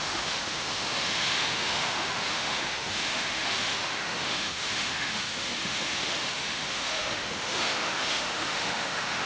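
Steady hiss of skis sliding over packed snow, swelling and easing slightly.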